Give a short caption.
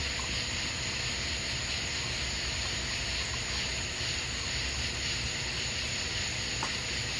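Steady hiss with a low hum from running aquarium equipment, broken by three faint clicks.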